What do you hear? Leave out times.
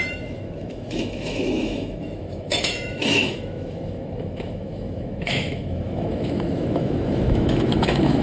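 A few sharp knocks and clinks, with short scraping stretches between them.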